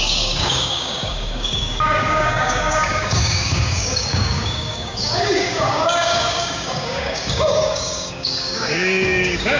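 A basketball bouncing on a hardwood gym floor during a pickup game, with sneaker squeaks and players' shouts, echoing in a large gym.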